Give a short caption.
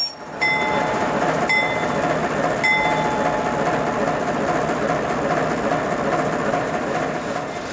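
A passenger train running on the rails.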